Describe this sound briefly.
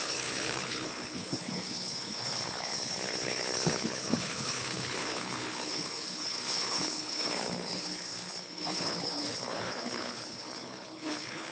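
Radio-controlled aerobatic helicopter flying.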